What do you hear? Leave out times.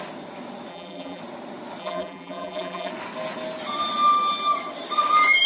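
Battery-powered remote-control stunt toy car running over a stone floor, its small motor and wheels whirring steadily.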